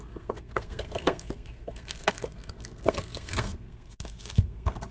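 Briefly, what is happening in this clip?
Trading cards and plastic card holders being handled, with scattered light clicks and taps.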